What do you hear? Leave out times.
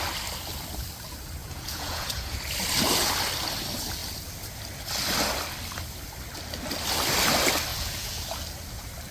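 Small seawater waves washing up onto a sandy, pebbly shore and running back.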